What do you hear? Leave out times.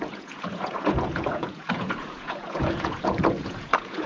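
Small rowboat being rowed.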